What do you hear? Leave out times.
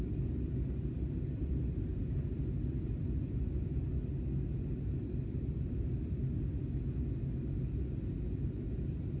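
Airliner cabin noise in flight.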